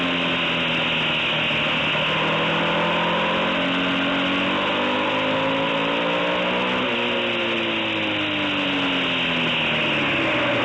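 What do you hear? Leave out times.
Motorcycle engine running under way, its revs falling and rising several times through the bends, with a steady rushing noise over it.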